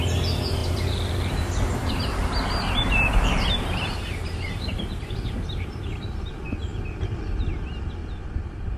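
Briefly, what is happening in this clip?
Small songbirds chirping and twittering repeatedly over a low, steady outdoor background noise, the whole scene slowly growing quieter.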